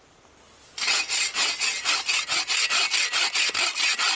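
Hand saw cutting through a small log in quick, even back-and-forth strokes, starting about half a second in.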